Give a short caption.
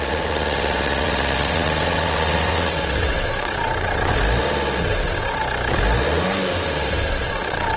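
Alfa Romeo 147 1.9 JTDm 8-valve 120 hp turbodiesel running with a downpipe, an open exhaust with no silencer and a cotton panel air filter.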